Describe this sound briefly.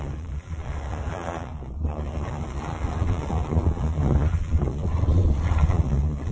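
Wind buffeting a phone's microphone while skiing downhill at speed, with the skis hissing and scraping over groomed snow through turns.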